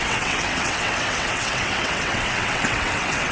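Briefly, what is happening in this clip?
Rain falling steadily on concrete and muddy ground, an even hiss of drops throughout.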